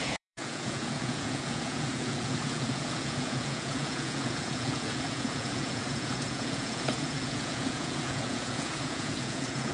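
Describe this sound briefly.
Shallow rocky stream flowing steadily.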